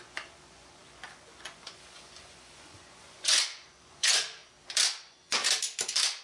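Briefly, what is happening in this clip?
1953 Savage/Stevens 820B pump-action shotgun being worked by hand, cycling snap caps through the action. A few light clicks come first.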